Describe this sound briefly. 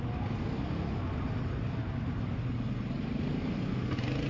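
ATV (quad bike) engine running under way with a steady drone.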